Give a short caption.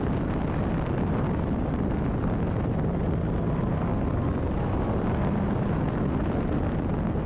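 Onboard sound of a Caterham CSR260 at racing speed: its four-cylinder engine running under load beneath heavy wind rush over the open cockpit. Steady throughout, with the engine pitch rising faintly a few times.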